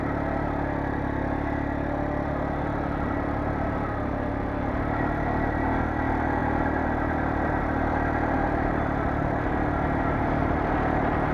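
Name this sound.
ATV engine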